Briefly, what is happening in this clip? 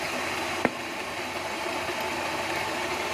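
Drill press running with a homemade cup-shaped wood punch cutter boring into a wooden plank: a steady motor and cutting noise.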